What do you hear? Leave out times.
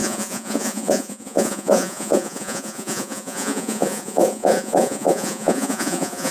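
Marker pen writing on a whiteboard.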